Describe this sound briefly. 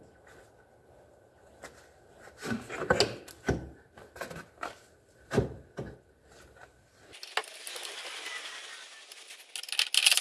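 Hand-tool work on an ATV's front control arm.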